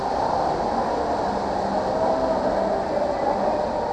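Steady background noise of a large, high-ceilinged lodge lobby: an even hiss with a faint steady hum through the middle.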